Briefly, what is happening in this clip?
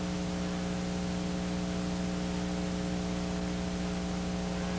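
Steady electrical hum, a buzzy tone with several overtones, over a constant hiss.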